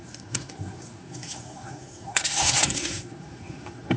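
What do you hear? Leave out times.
Rustling and small clicks of something being handled inside a car.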